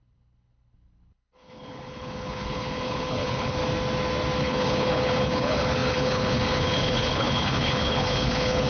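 Jet airliner engines running on the ground: a steady rush with a high whine running through it, swelling in from silence about one and a half seconds in.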